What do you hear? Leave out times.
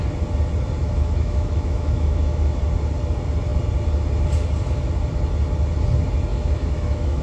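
Steady low rumble and hum of a superyacht's engines and machinery, heard from the deck during slow manoeuvring.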